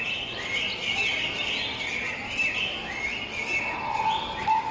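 Bird-like chirping: short, high gliding calls repeating in phrases, with a steady held tone coming in about four seconds in.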